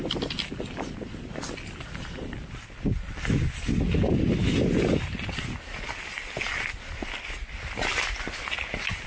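Footsteps on a stone-pitched fell path, with low wind noise on the microphone that grows louder from about three to five seconds in.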